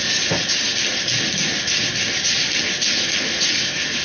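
Flat paintbrush stroking back and forth over wet paint on paper: a soft, scratchy swish with each stroke, about two or three a second.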